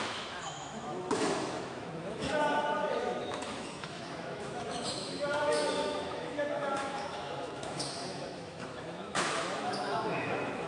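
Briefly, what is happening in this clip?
Badminton rackets striking a shuttlecock during a doubles rally: a series of sharp smacks that echo in a large hall, over continual voices of players and spectators.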